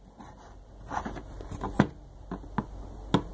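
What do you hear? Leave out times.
Fingers handling a Sanguinololu 3D-printer control board fitted with small aluminium heatsinks: a handful of sharp clicks and taps.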